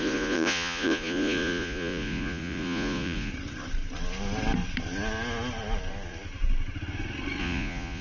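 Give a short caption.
Off-road dirt bike engine running while ridden over rough trail, the revs rising and falling repeatedly, with sharp knocks and clatter from the bike.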